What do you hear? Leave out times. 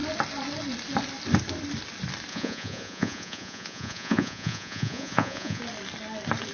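Diced potatoes sizzling in oil in a nonstick frying pan while a utensil stirs them, with frequent irregular clicks and scrapes of the utensil against the pan.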